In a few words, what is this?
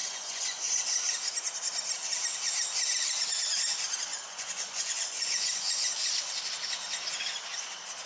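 buzzing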